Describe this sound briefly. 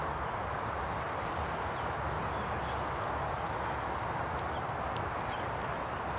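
Steady outdoor background hiss.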